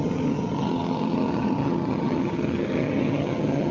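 Motorcycle engines running at speed as bikes pass close by through a bend, loud and steady with no break.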